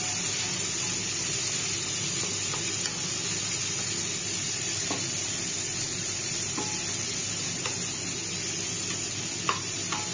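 Chopped onions, green chillies and tomatoes sizzling in oil in a non-stick kadai, with a steady hiss. A wooden spatula stirs them, giving a few scattered scrapes and taps against the pan.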